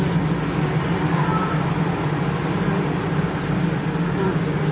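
Honeybee colony in an open top bar hive humming steadily, a low even drone from the bees on the exposed comb. A high-pitched insect chorus pulses rapidly behind it.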